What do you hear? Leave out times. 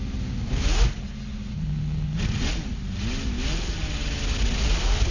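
Auto Union Typ C's supercharged 6-litre V16 racing engine pulling hard through the gears.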